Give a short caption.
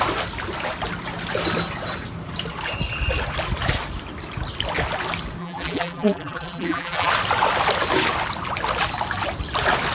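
Pool water splashing and sloshing as swimmers kick and paddle, in irregular bursts.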